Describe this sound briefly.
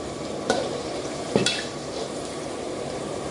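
Pieces of pork frying in a steel wok with a steady sizzle.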